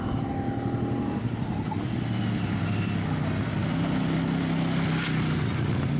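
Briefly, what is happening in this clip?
Royal Enfield Shotgun 650's parallel-twin engine running under load as the motorcycle rides past, the revs climbing and dropping with throttle and gear changes.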